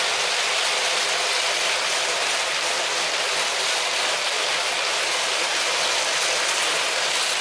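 Long, many-wagon Lego City passenger train (set 60197) running on plastic track: the many wheels rolling over the plastic rails make a steady, even rushing rattle.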